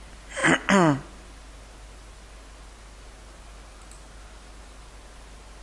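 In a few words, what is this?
human voice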